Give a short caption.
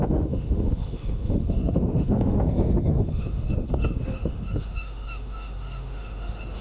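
Outdoor street ambience.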